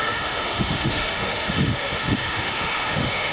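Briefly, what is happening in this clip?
Steam locomotive running slowly into a station platform: a steady whine and hiss.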